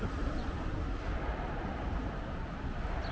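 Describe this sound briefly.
Steady street noise of city traffic, dense and weighted to the low end.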